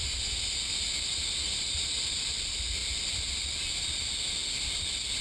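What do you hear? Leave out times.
Steady, high-pitched chorus of rainforest insects.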